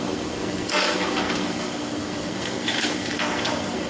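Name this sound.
bolt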